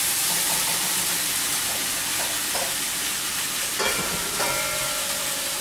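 Rabbit browning in a frying pan on a gas stove: a steady sizzle, with one sharp knock about four seconds in.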